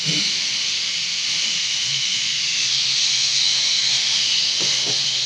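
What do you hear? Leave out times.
Pen-style rotary tattoo machine running with a steady low hum under a constant hiss.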